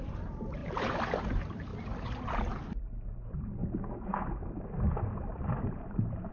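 Cast net being thrown and landing on the water, with splashing and wind rumble on the microphone. The sound changes abruptly to a duller tone about two and a half seconds in.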